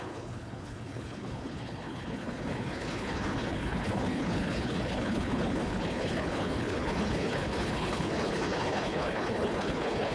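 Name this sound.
freight train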